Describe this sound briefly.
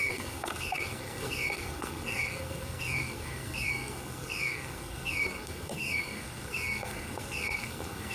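A stick tamping pork filling down into a bamboo tube, giving scattered knocks.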